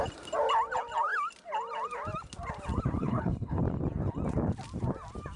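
Hunting hounds baying on a wild boar: high, warbling, wavering cries given over and over, with heavy rustling and knocking that grows loud about halfway through.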